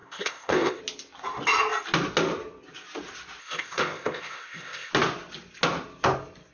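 Plastic water bottles partly filled with water landing on a glass tabletop as they are flipped: a string of about six or seven sharp knocks at uneven intervals.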